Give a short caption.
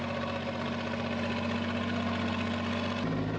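SAME Laser 110 tractor's air-cooled diesel engine running steadily as the tractor drives, heard partly from inside the cab.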